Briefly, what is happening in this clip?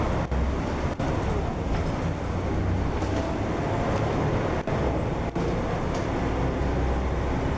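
Volvo B12M articulated bus running: the diesel engine rumbles under a steady wash of road and body noise.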